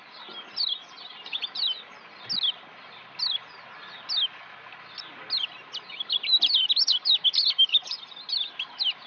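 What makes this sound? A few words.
white-eye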